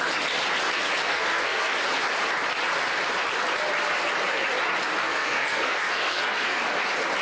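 An audience of students applauding steadily.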